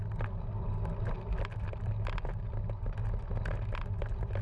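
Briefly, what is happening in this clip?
Cyclocross bike being raced over a dirt trail: a steady loud rumble with constant rattles and clicks from the bike over rough ground.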